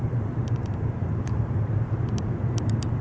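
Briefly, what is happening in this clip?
Steady low diesel-engine drone of a ChME3 shunting locomotive running.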